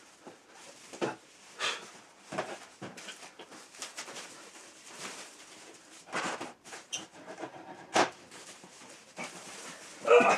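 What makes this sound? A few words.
plastic sheet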